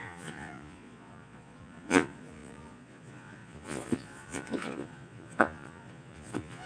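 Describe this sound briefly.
Scattered sharp clicks and knocks of parts and tools being handled on a Honda Click 125 scooter engine around the valve cover, over a low steady hum. A rooster crows in the background now and then.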